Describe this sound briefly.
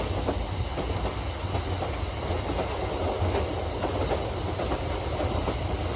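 Large-scale model train, a DF4D locomotive hauling a long rake of passenger cars, running on its track: a steady rumble and clatter of wheels over the rails.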